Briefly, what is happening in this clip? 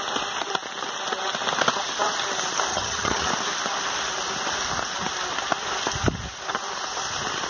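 Steady crackling hiss of cross-country skis gliding over packed snow, with the malamutes' paws crunching in the snow alongside.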